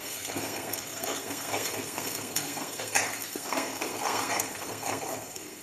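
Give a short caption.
A metal spoon stirring thick onion masala in an aluminium kadai, scraping against the pan in repeated strokes.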